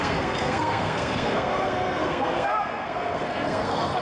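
Basketball being dribbled on a hardwood court during a youth game in a large indoor hall, with a few sharp bounces over a steady din of many voices from players and spectators.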